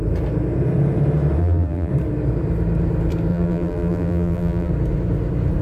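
Car running along the road, heard from inside the cabin: a steady low rumble of engine and road noise.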